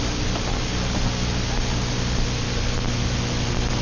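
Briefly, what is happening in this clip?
Boat engine running with a steady low hum under constant hiss, with scattered light clicks and taps as fish are handled in a landing net.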